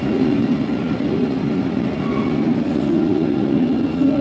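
Steady low mechanical rumble of engines running, with several held hums that shift between a few pitches.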